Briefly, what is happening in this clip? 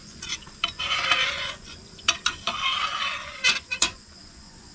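Metal ladle stirring and scraping inside a stainless steel pot of liquid.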